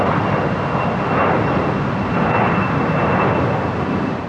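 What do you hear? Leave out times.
The twin turbofan engines of a rear-engined regional jet at climb power just after takeoff: a loud jet roar that surges and fades.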